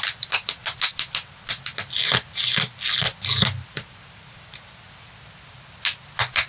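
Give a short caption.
Lego bricks being snapped together by hand: quick runs of sharp plastic clicks, broken by short silent gaps.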